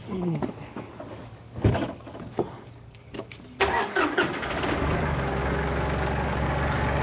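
Farm tractor's engine cranked and catching about three and a half seconds in, then settling into a steady idle. Before it starts there are only a few scattered clicks and knocks.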